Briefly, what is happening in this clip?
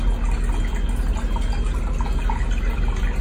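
Aquarium filter outflow trickling and dripping steadily into the tank water, a continuous stream of small splashes.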